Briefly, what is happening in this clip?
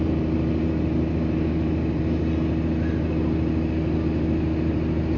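Steady low droning hum of an engine running.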